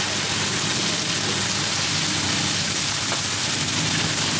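Hot oil sizzling steadily as shrimp and mussel pancakes (hoi tod) fry on a wide flat pan.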